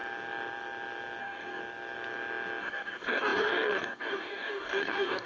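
Portable multiband radio's speaker giving out hiss and steady whistling tones as its tuning knob is turned between stations. Snatches of a station break through loudly twice, a little under three and a half seconds in and again about a second and a half later.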